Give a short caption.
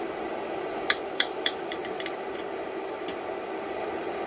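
Knife and fork cutting a soft omelet on a ceramic plate.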